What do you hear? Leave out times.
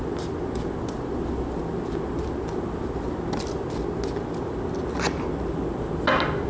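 A small deck of cards being shuffled by hand. Faint ticks of cards sliding against each other.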